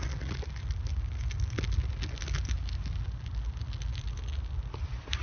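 Burning birch bark tinder crackling in a small stick fire as it catches, with irregular small sharp snaps and one louder pop near the end.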